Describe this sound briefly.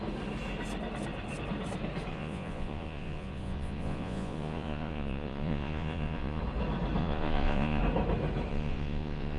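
CSX freight train cars rolling past with a steady rumble of steel wheels on rail.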